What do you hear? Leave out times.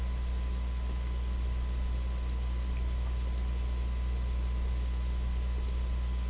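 About six faint, sharp clicks at irregular intervals, typical of a computer mouse being clicked while drawing, over a steady low electrical hum.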